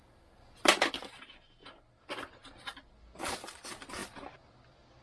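A cardboard box and packaging being handled while an autopilot display is unpacked: a sharp knock about half a second in, then several short rustles and clatters.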